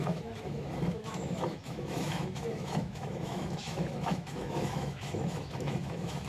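A cow being milked by hand: rhythmic squirts of milk hitting a nearly full metal pail of frothy milk, about two a second.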